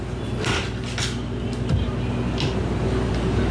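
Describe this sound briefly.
Kitchen knife slicing an orange on a plastic cutting board: irregular taps and knocks as the blade strikes the board, about a dozen over the stretch.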